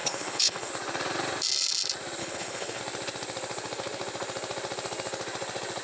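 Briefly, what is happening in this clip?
A 150 cc motorcycle engine running at low speed as the bike rolls slowly over wet gravel.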